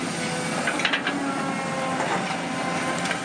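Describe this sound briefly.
Caterpillar 320D GC hydraulic excavator at work: its diesel engine runs steadily under the hydraulics while the steel bucket digs and spreads loose earth.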